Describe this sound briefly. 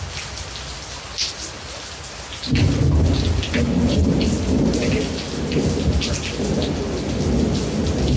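Thunder over steady rain.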